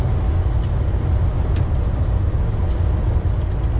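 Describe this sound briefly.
Steady low drone of a DAF truck's engine and tyres, heard from inside the cab while cruising at road speed, with a few faint small ticks.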